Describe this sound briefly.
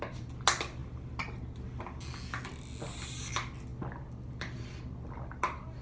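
A small plastic water bottle being handled and squeezed at the mouth: scattered clicks and crinkles of plastic.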